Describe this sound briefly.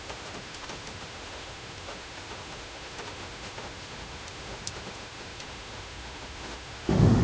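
Hail and rain falling on a lawn and garden: a steady hiss with scattered faint ticks.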